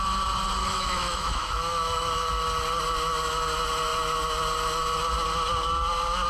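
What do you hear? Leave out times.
Onboard sound of a Club 100 kart's two-stroke TKM engine at racing revs.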